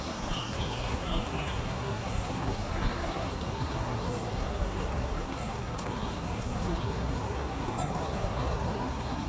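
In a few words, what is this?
birds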